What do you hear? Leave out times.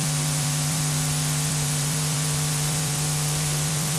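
Steady low electrical hum over a faint even hiss, with nothing else sounding: the background noise of an old videotape recording.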